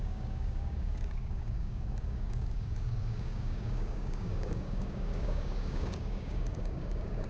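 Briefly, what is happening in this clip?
Steady wind rumble on a handlebar-mounted camera's microphone while a cargo bike is ridden along a road, with road and traffic noise underneath.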